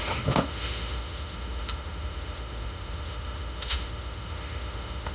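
Two short sharp clicks, one just under half a second in and one about three and a half seconds in, over a steady low hum: a plastic-handled folding knife being handled and picked up off a wooden table.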